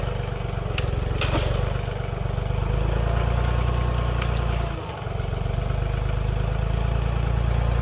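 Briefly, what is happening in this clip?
John Deere 3033R compact tractor's three-cylinder diesel running steadily under load, its note dipping a few times, while its grapple drags fallen pine limbs and branches snap, crack and scrape.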